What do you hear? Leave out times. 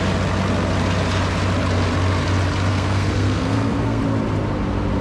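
A Farmall 560 tractor's gasoline six-cylinder engine runs steadily under load while it powers a Gehl 400 forage chopper cutting corn stalks. Over the engine hum there is a steady rushing noise.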